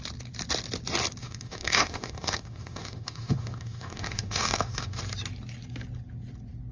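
A trading-card pack wrapper being torn open and crinkled by hand, in a run of irregular crackling rustles that thin out over the last couple of seconds.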